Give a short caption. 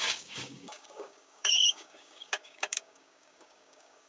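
A kitchen knife blade rubbed against a sharpening stone. It begins as a dense rasping run.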